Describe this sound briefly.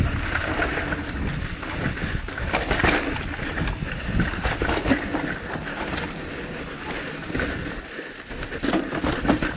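Mountain bike ridden along a rough trail: continuous rolling and rushing noise from the tyres and air, broken by frequent rattles and knocks as the bike goes over bumps.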